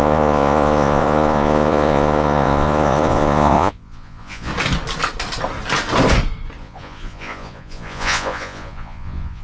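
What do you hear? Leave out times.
Leaf blower engine running steadily while blowing sand off pavers.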